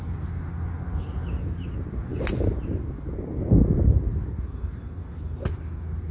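Golf club striking a teed golf ball: one sharp, crisp click, followed about a second later by a low muffled rumble. A second, fainter click near the end, like another ball being struck.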